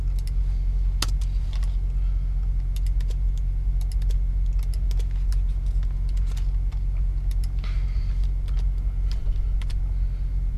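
Computer keyboard keystrokes, sparse and irregular, with a short quicker run of typing a little after halfway, over a steady low hum.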